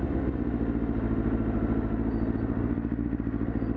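Motorcycle engine running steadily while riding, with wind rushing over the helmet-mounted camera.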